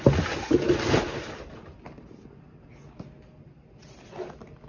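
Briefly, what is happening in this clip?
Cardboard parcels being opened and unpacked by hand: box flaps, paper and honeycomb kraft-paper wrap rustling, crinkling and tearing in irregular bursts, with a few sharp knocks of boxes set down.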